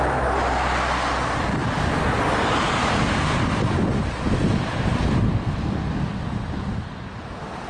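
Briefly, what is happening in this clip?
Road traffic passing close by: vehicle engines and tyre noise.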